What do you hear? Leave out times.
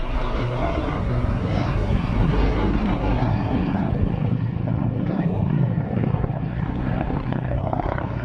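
Attack helicopter flying a low display pass: the steady drone of its engines and rotor shifts into a sweeping, phasing whoosh that rises and falls in pitch as it passes and turns overhead.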